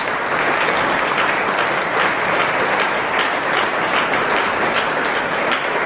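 Audience applauding: many people clapping in a dense, steady patter, easing off slightly near the end.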